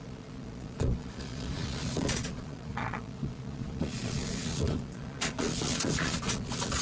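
Knife scraping and slitting along the edge of a cardboard box, with rustling and light knocks as the box is handled on the desk. The scraping gets busier over the second half.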